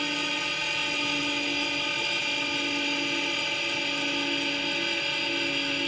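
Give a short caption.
Steady mechanical hum with several unchanging tones inside the cockpit of a parked Aero Commander 520 twin, holding level throughout.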